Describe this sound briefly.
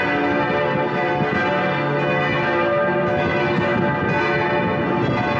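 Full peal of the church bells of Paderborn Cathedral and the Market Church, many bells ringing at once, their strokes overlapping without a break.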